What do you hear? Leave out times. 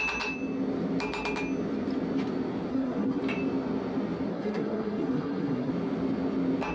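Ball-peen hammer striking red-hot steel on an anvil.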